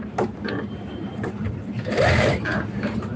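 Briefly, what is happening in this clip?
A steady low mechanical hum.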